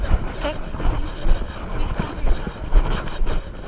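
Handling noise on a body-worn action camera as the handler walks: irregular footsteps, leash and clothing rustling against the camera, over a low rumble.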